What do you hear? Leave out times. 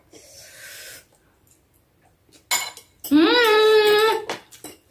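Forks clinking and scraping against plates as noodles are eaten, with scattered sharp clinks.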